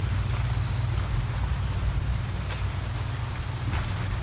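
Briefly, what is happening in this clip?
A steady, high-pitched insect chorus, shrill and unbroken, with a few faint brief chirps over it and a low rumble underneath.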